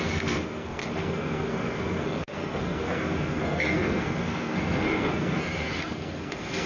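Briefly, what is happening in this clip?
Factory-floor noise: a steady machinery din with voices in the background. A few short runs of a higher whine come from a hand-held brushless electric screwdriver driving screws into plastic water-valve parts.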